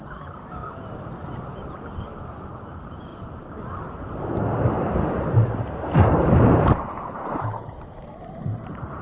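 Shallow seawater sloshing and lapping around a camera held at the surface. About halfway through it swells into a louder splashing rush of water, then settles again.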